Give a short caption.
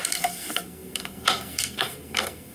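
Small plastic parts of a toy gumball machine being handled and clicked together, with scattered light clicks.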